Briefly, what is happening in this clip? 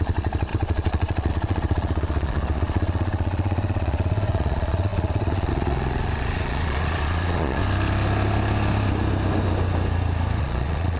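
KTM 690 Duke's single-cylinder engine, fitted with an Akrapovic slip-on and a catalyst-bypass pipe, running under light throttle at low speed. It pulses steadily, with the revs rising and falling a few times.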